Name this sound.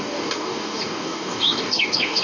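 bird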